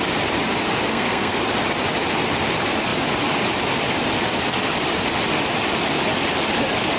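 Whitewater river rapids rushing over rocks: a steady, even rush of water with no change.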